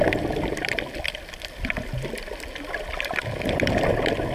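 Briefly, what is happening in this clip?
Muffled water sloshing, heard underwater through a waterproof camera housing.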